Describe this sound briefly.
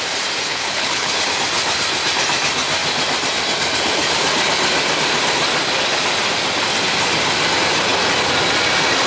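Freight train cars rolling past, steel wheels clattering over the rail joints in a fast, steady clickety-clack.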